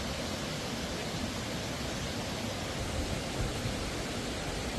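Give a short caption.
Steady rushing roar of a flood-swollen, mud-laden mountain river running through flood debris.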